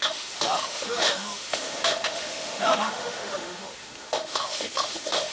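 Metal ladle clanking and scraping against a wok as fried rice is stir-fried, over a steady sizzle of frying. The sharp clanks come at irregular intervals, about nine of them.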